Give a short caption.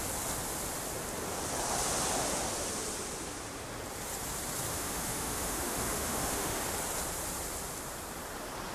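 Ocean surf washing onto a beach.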